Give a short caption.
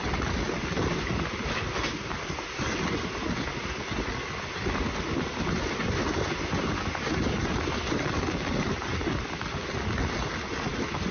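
Wind buffeting the microphone at the open window of a moving passenger train coach, over the coach's low running rumble on the rails; a steady, loud rush that swells and dips.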